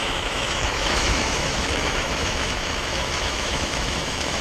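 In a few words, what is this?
indoor firework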